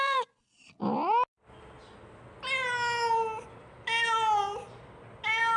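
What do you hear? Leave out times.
Orange-and-white domestic cat meowing.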